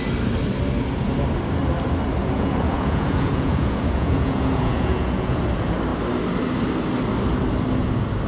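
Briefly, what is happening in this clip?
A large motor vehicle running close by: a steady low rumble with a faint hum in it.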